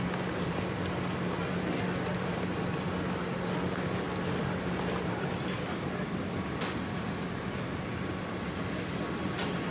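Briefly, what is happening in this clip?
Steady low hum of a running motor under a constant noisy background, with a few faint clicks scattered through it.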